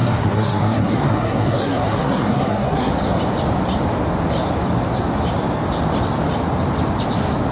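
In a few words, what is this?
birds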